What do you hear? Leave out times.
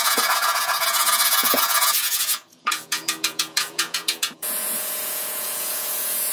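Hand-sanding body filler on a motorcycle fuel tank with sandpaper.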